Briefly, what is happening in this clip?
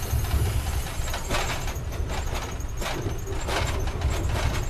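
Amtrak passenger coach rolling along at speed, heard from inside.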